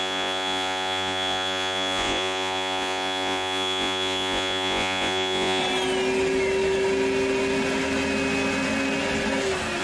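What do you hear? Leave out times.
Shop vacuum running steadily, pulling through the hose of a dustless drywall sander on low speed.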